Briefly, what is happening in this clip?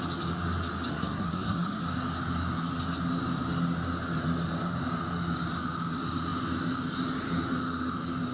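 Twin turboprop engines and propellers of an ATR 72-600 running on the runway: a steady drone with a fixed whine.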